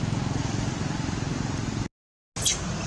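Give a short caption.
Road traffic noise: a steady rumble and hiss of passing vehicles, cut by two brief dropouts to silence.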